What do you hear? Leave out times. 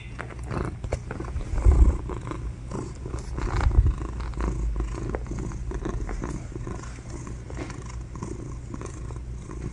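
Domestic cat purring steadily as it is scratched on the head and cheek, with a few louder low thumps.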